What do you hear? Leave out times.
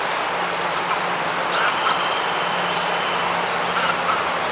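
Small songbirds chirping and trilling over the steady rush of a babbling brook, a woodland ambience recording.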